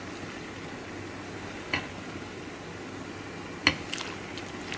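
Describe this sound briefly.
Metal ladle scooping soup from a steel stockpot and pouring it into a ceramic bowl: scattered clinks of the ladle against pot and bowl.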